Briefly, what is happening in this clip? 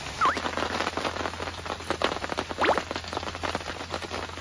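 Rain pattering in many small, irregular drops, over a steady low hum.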